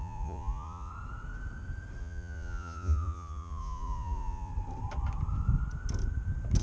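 An emergency-vehicle siren wailing, its tone rising quickly and falling slowly about every four to five seconds. A few sharp clicks and knocks from fishing rods in mesh rod sleeves being handled come in the middle and near the end.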